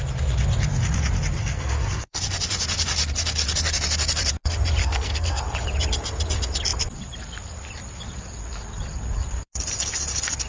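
Rapid scratchy rubbing strokes as paint is worked onto a concrete road surface by hand, in fast even runs, over a steady low rumble. The sound drops out sharply three times.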